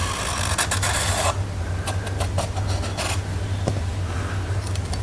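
Felt-tip marker drawing an outline on an olive-wood handle scale, its tip scratching across the wood in two main strokes, the first about a second and a half long, with a few short taps.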